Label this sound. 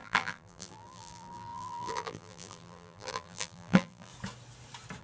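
chicken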